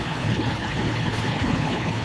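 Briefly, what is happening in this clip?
Passenger train running at speed, heard from inside a mild-steel economy coach: a steady rumble of wheels on rail with a clickety-clack over the rail joints.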